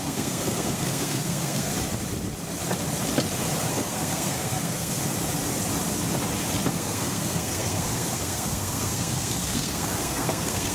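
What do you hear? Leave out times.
Steam train hauled by two BR Standard Class 9F locomotives, heard from a carriage window: the coaches rumble along the track with steam hissing.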